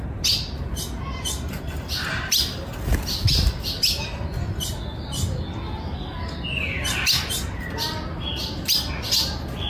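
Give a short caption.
Female ultramarine grosbeak (azulão) giving short, sharp chip calls at irregular intervals, the female call used to excite a male azulão. A few low thumps.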